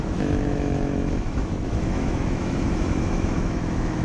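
Suzuki DR-Z400 supermoto's single-cylinder four-stroke engine running under way, mixed with heavy wind rumble on the helmet-camera microphone. A clearer engine tone stands out for about a second near the start, then settles to a steady drone.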